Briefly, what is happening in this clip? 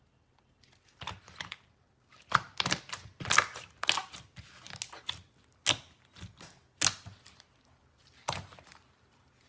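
Fingers poking, pressing and kneading glossy slime, making a long run of sharp wet clicks and pops in irregular clusters.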